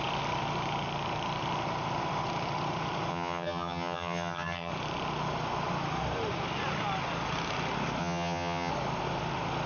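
Motorcycle engines running steadily at road speed, with road and wind noise as the bikes ride along. A person's voice comes in briefly about three and a half to four and a half seconds in, and again faintly a little later.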